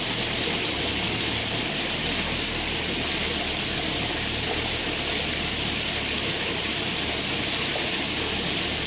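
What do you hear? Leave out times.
Steady rushing, watery noise with a low hum underneath.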